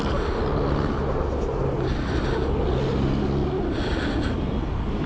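A Yamaha NMAX scooter ridden at road speed, its single-cylinder engine running steadily under heavy wind and road rumble.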